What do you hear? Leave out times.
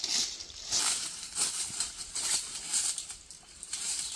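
Footsteps crunching through dry leaf litter, with leaves and twigs rustling.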